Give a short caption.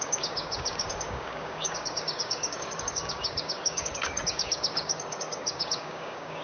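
Insect chorus.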